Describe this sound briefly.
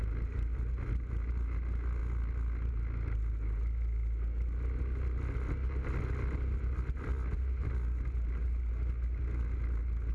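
ATV engine running steadily as the quad rides along a muddy trail, heard from a camera mounted on its front rack, with a heavy, constant low rumble.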